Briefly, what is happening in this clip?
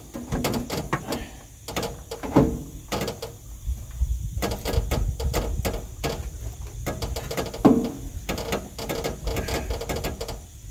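Hand tools working on metal truck suspension parts: a steady run of clicks and knocks.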